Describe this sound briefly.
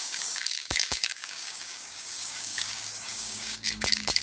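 Aerosol spray paint can hissing as paint is sprayed.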